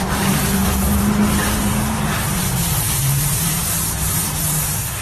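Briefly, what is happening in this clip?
A rag rubbing an oil-and-spar-varnish finish over a hardwood tabletop, a soft swishing.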